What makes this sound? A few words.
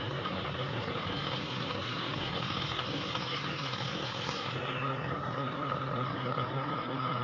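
car engine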